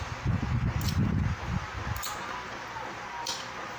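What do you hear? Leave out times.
Close-up mouth sounds of someone sucking and chewing a lemon wedge: scattered sharp lip smacks and clicks.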